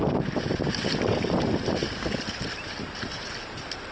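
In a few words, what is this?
wind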